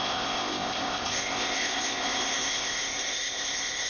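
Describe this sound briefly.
Sieg C3 mini lathe running at low speed, its high-speed-steel tool taking a light turning cut on a brass tube.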